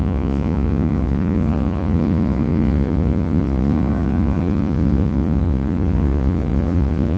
Berlin: Vermessungspunkt Maybachufer / Bürknerstraße - Klangvermessung Kreuzkölln ::: 10.07.2010 ::: 04:25